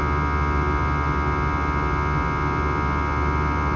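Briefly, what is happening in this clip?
Cabin drone of an Airbus A321's CFM56 turbofan engines running at steady power, heard from a window seat inside the cabin: a low hum with several steady whining tones above it, unchanging throughout.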